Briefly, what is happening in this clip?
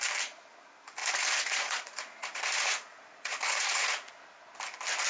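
MoYu WRM v9 Maglev magnetic 3x3 speedcube turned very fast in bursts of rapid clacking layer turns, with brief pauses between bursts.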